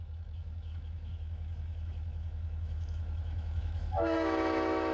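Diesel locomotive approaching with a steady low engine rumble that grows louder. About four seconds in, its Nathan AirChime RS5T five-chime horn sounds a loud chord.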